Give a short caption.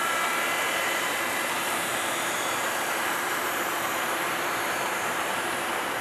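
HO scale model train running on sectional track: a steady, soft rolling of metal wheels over the rails.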